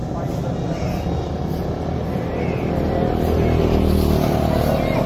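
Road traffic: a motor vehicle engine running close by, over a steady low rumble, growing louder about three and a half seconds in and then easing off as it passes.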